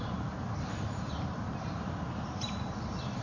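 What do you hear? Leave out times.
Outdoor ambience: a steady low background rumble with faint, scattered bird chirps.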